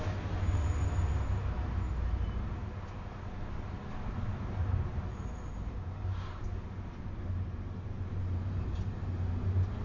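Cabin sound of a BMW 325i's straight-six engine with road noise as the car slows hard from high revs. The engine drops from near 5,800 rpm, with a downshift and a click about six seconds in.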